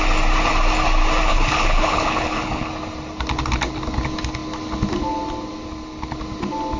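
Typing on a computer keyboard: scattered keystrokes in two short runs, starting about three seconds in. Before them, a steady hissing noise fades away over the first three seconds.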